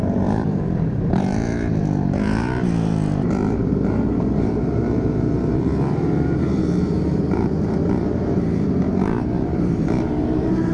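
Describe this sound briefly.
Sportbike engines running hard in a group of motorcycles and quads, rising and falling in pitch as the bikes rev and shift through the gears.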